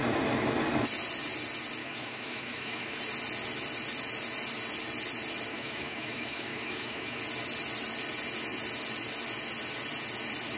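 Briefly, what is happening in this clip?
Metal lathe running with a boring bar cutting inside the bore of the spinning workpiece.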